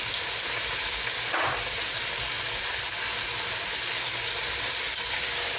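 Chopped onion, Scotch bonnet pepper, Brussels sprouts and cauliflower sizzling steadily in hot olive oil in a pot, stirred with a spoon. There is one sharp knock about a second in and a few light clicks near the end.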